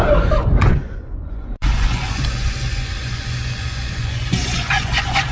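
Water from a tap running steadily into a utility sink and a glass hookah base held under it, with a few light knocks near the end. It opens with a second of voices and laughter and a sharp click.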